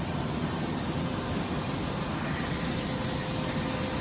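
Steady loud running noise of a QUICK UA-481 woodworking CNC router at work, with a faint steady whine.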